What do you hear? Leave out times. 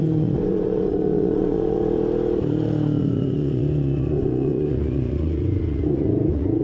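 CFMoto NK400 motorcycle's parallel-twin engine through its aftermarket exhaust muffler, ridden in traffic. The exhaust note climbs and falls with the throttle.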